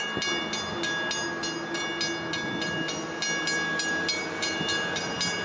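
Railroad crossing bell ringing about three to four strikes a second while the gates rise, stopping just before the end once the gates are up. Beneath it runs the rumble of a commuter train that has just cleared the crossing.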